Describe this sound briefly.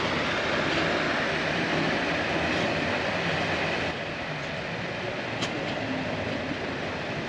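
Steady noisy background hiss.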